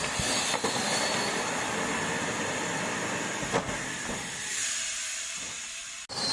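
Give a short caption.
Airbus A310 emergency evacuation slide firing and inflating: a sudden loud rushing hiss of inflation gas with a few knocks as the pack unfolds.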